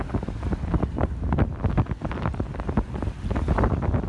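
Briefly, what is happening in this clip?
Wind buffeting the microphone: a loud, gusty low rumble with constant irregular surges.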